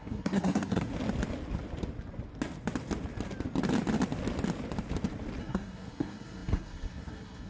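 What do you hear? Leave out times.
Aerial firework shells bursting in quick succession.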